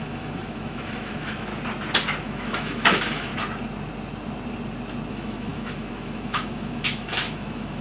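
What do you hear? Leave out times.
Steady low indoor hum with a few short clicks and knocks scattered through it.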